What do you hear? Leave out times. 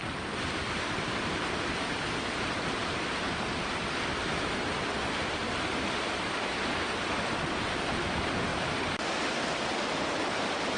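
A river in spate after heavy overnight rain, fast muddy water rushing steadily over its bed.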